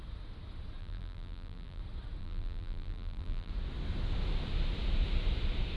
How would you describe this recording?
the square of the station, High-speed train passing through, Footsteps